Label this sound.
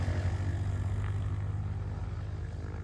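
airplane engine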